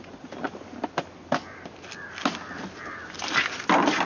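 Crows cawing a few times in the background, mixed with scattered sharp clicks and taps. The loudest click comes just under two and a half seconds in, and a louder rasping call follows about three and a half seconds in.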